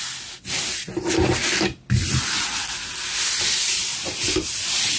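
Paper rustling and rubbing as the parchment release paper is handled over a diamond painting canvas, over a steady hiss, with a few soft knocks from handling.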